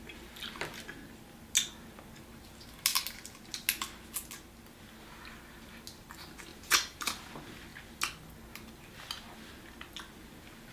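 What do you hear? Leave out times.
Snow crab legs being eaten: irregular sharp cracks and clicks of shell between fingers and teeth, with chewing of the meat.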